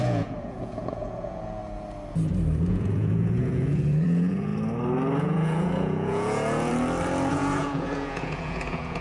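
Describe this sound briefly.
Lamborghini supercars, an Aventador's V12 and a Huracán's V10, accelerating hard away one after another. Their engine pitch sweeps up again and again as they rev through the gears.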